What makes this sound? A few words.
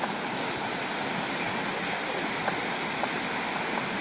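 ambient noise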